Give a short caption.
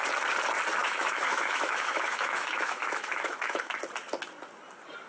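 Audience applauding.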